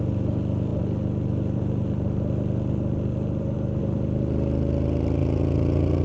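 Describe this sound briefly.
Exhaust of a 2019 Triumph Street Scrambler's 900 cc parallel twin under way at road speed.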